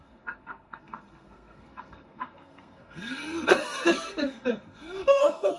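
A man laughing hard: quiet breathy pulses at first, then, about two and a half seconds in, loud laughter in high rising-and-falling whoops.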